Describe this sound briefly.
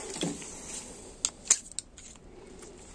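Light metallic clicks and handling noise of a socket being pulled off a torque wrench by hand.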